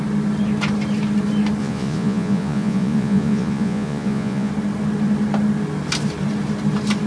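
Steady low machine hum, with a few light clicks and taps scattered through it, the sharpest about five and a half seconds in.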